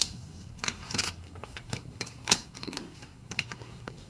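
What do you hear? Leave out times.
Fabric wall decal being peeled back from the wall and pressed and rubbed flat again by hand: irregular crackling, crinkling and short peeling rips from the adhesive-backed fabric.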